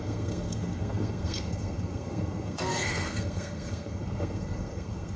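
A metal ladle knocks against a stainless steel stockpot and stirs through meatball soup, first about three seconds in and again near the end, over a steady low hum.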